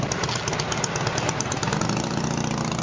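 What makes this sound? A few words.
vehicle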